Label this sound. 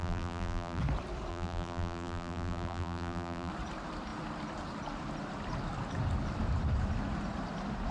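stream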